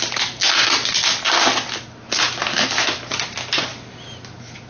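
Foil wrapper of a Pokémon TCG Evolutions booster pack crinkling loudly as it is pulled open, in two long stretches that stop about four seconds in.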